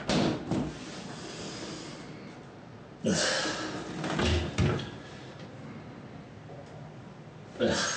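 Kitchen door handling: a sharp knock, then a fridge-freezer door pulled open with a rustle and two knocks, and near the end a wooden cabinet door opened with a rustle and a sharp click.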